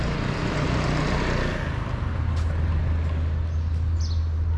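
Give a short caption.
Motor vehicle in city traffic passing close by.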